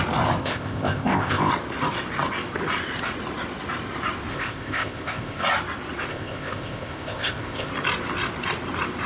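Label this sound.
dog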